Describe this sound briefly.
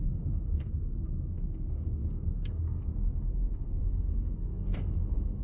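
Audi A6 C6 2.0 TDI four-cylinder diesel car cruising at speed: a steady low rumble of engine and road noise.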